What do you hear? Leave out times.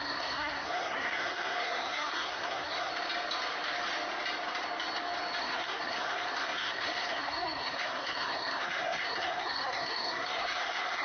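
Running steel ball hot-rolling line with its induction heating furnace: a steady industrial hum carrying a few held tones.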